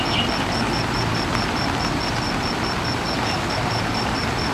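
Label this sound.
insect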